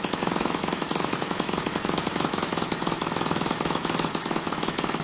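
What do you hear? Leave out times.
Eachine EM4 miniature vertical water-cooled four-stroke engine running steadily, with a rapid, even firing chatter.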